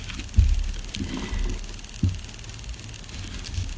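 Low handling rumble from hands turning a plastic-wrapped bar of soap, with a soft thump about half a second in and a short knock a little after two seconds.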